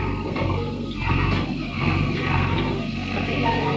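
Diesel engine of a JCB backhoe loader running steadily with a low hum while it works on a demolished brick wall.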